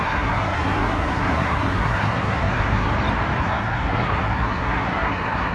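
Steady noise of cars passing on a multi-lane city highway.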